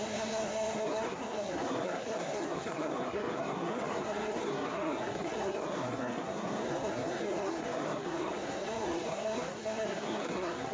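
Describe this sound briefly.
Electric motor and pusher propeller of a Multiplex Easystar RC plane running steadily in flight: a constant whine, heard from a camera strapped to the airframe, with wind rushing and buffeting over it.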